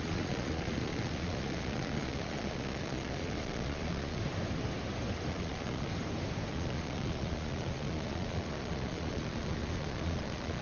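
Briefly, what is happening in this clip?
A rain-swollen mountain stream rushing over granite slabs and cascades.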